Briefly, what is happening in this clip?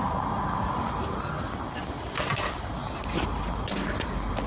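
A few sharp clicks over faint background noise.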